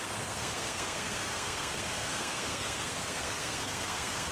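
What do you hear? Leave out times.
Water pouring over a low dam or weir: a loud, steady rushing that never lets up.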